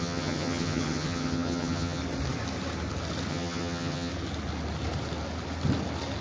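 Steady low rumble of a vehicle engine with a constant hum running under it, and one short knock about six seconds in.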